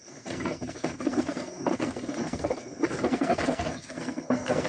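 Hooves of a yoke of oxen and the log they drag crunching and scraping on a gravel road, an irregular crackle that grows louder about half a second in as the team passes close.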